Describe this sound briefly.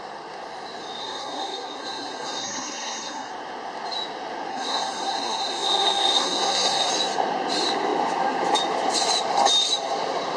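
Hi-rail pickup truck rolling along the railway track as it approaches, its steel rail wheels giving high, intermittent squeals on the rails.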